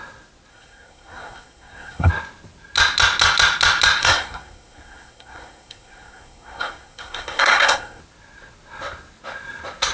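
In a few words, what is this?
paintball marker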